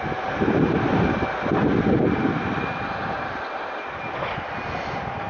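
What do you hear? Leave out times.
Train passing through a station.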